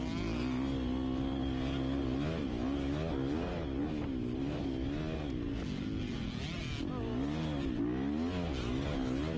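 GasGas MC250 two-stroke dirt bike engine, heard from on board, revving up and down over and over as the rider accelerates and backs off through sand.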